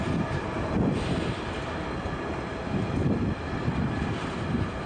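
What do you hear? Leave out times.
Container freight train's flat wagons rolling past close by.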